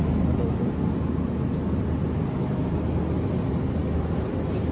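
Shopping cart rolling along a hard store floor, a steady low rumble.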